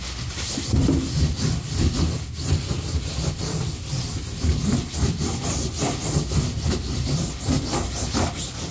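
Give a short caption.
A few scattered knocks.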